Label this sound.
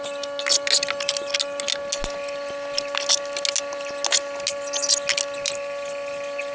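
clicks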